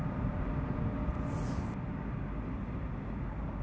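Steady low rumble of a passing inland cargo ship's engine, with a brief high hiss about one and a half seconds in.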